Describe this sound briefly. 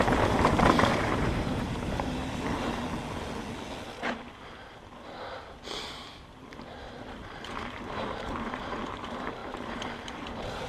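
Mountain bike riding fast along dirt singletrack, heard close up.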